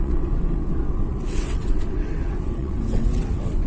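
Steady low road and engine rumble heard inside the cabin of a moving Tata Altroz car. A short higher tone sounds briefly about three seconds in.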